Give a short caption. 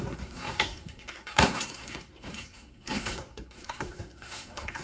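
Cardboard box and packaging being opened and handled: irregular rustling, scraping and clicks.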